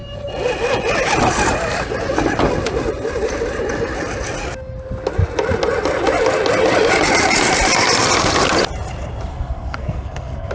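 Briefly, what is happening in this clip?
Electric motor and gear drive of an RC scale crawler on an Axial chassis whining steadily as it crawls, over rapid clicking and crackling from its tyres and body on dirt and twigs.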